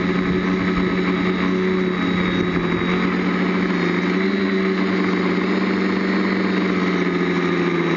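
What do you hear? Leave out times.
Quadcopter's DJI stock brushless motors and propellers buzzing loudly at a steady pitch, recorded by the camera on board. The pitch rises and dips a few times as the throttle changes.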